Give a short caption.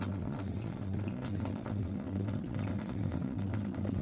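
A thin stream of tap water trickles onto the bottom of a stainless steel kitchen sink while a ragdoll cat drinks from it, with faint scattered ticks of drops. A steady low hum runs underneath.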